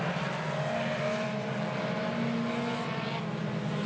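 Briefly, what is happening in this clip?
A field of four-cylinder race cars running at racing speed on a dirt oval. Many engines overlap, each one rising and falling in pitch as it accelerates down the straights and lifts for the turns.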